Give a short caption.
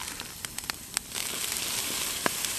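Steaks sizzling on a grill grate over a wood campfire, with the fire crackling in many sharp pops and snaps.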